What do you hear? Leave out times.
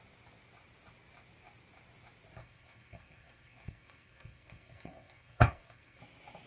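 A jeweler's screwdriver working a screw on the domed bell of a key-wound alarm clock.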